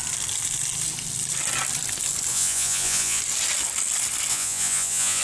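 Water from a hose splashing and spattering onto a brick wall, soaking the brickwork before it is plastered.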